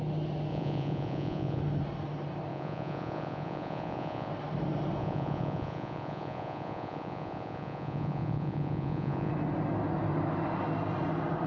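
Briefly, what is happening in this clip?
Boeing 737-800's CFM56-7B turbofan engines running at taxi power.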